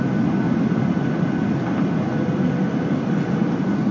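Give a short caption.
Cabin noise of a Boeing 737-800 on final approach: a steady rush of air and engine sound with a steady whine from its CFM56 engines.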